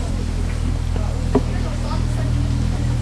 Altenberg - Gespräch am Kiosk / talk at the kiosk
a woman talks about a tragic accident, an old man responds with a joke.
Odenthal, Germany, 20 September 2009